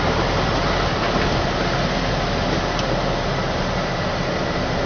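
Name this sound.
truck engine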